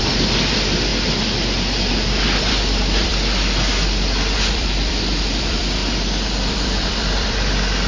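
Fire engine running steadily with its pump feeding the hoses: a constant low rumble under an even hiss.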